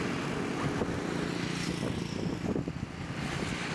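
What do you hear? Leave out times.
A motor vehicle's engine running at a steady speed while on the move, a low steady hum.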